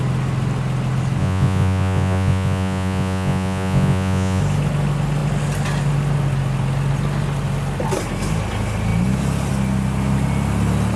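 Nissan Patrol GU (Y61) 4WD's engine running steadily as the truck crawls up a rock step, its pitch stepping up slightly about one and a half seconds in and shifting again near the end.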